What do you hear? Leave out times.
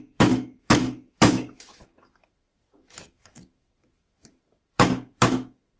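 Plastic mallet striking a vacuum cleaner motor's aluminium end bracket set on wooden blocks, hammering the worn-out, broken-up bearing free.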